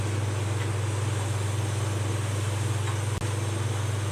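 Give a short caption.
A steady low hum, with a wooden spatula stirring hot rice-flour dough in a nonstick pan on the stove.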